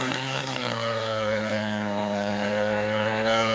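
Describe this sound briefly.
Homemade RC boat's 21.2 cc Echo string-trimmer two-stroke engine with a straight pipe, running at speed.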